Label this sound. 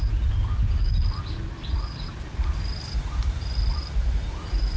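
toy handling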